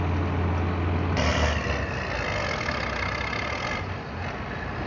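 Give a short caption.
Diesel engine of a John Deere tractor running steadily, working the hydraulics while a tipping trailer unloads chopped maize.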